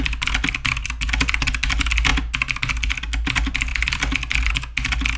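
Typing on an Aukey KM-G3 mechanical keyboard with blue switches: a fast, unbroken stream of sharp key clicks, the audible click of each clicky switch being pressed.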